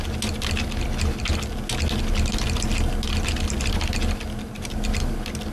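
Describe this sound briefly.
Continuous quiet typing on a mechanical keyboard with Haimu Heartbeat silent linear switches in a top-mounted polycarbonate plate with no foam, under PBT keycaps.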